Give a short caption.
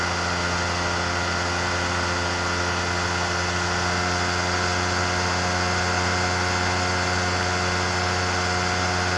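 Engine and pusher propeller of an amphibious microlight trike running steadily in flight, a constant drone with no change in speed.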